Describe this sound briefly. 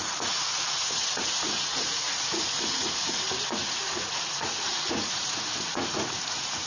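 Chopped onion, tomato and garlic sizzling in hot oil in a clay pot as they are sautéed, with frequent clicks and scrapes of the spatula stirring against the pot.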